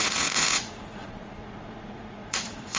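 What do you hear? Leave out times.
Wire-feed welder arc crackling in two welds.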